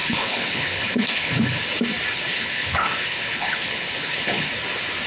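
Close-up chewing and mouth sounds of someone eating duck fry and rice: a few short, sharp wet smacks and clicks, the loudest about a second in, over a steady hiss.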